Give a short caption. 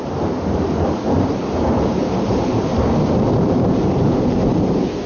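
Rolling thunder rumbles over steady rain.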